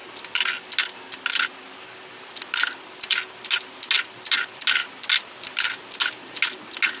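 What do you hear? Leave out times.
Plastic lipstick tubes clicking and clattering as they are pulled out of a plastic grid organiser and dropped onto a pile.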